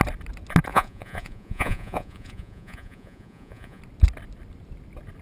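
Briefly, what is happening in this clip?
Kayak paddling: bursts of paddle strokes splashing and sloshing in the water, with sharp knocks on the plastic kayak hull, separated by quiet stretches of gliding.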